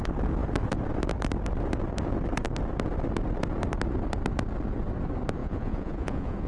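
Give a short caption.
Harley-Davidson Low Rider S's Milwaukee-Eight 114 V-twin running at a steady cruising speed, heard under heavy wind buffeting on the microphone, with frequent crackling pops from the wind hitting the mic.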